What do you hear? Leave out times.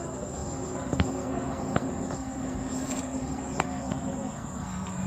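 Insects keep up a steady high-pitched buzz.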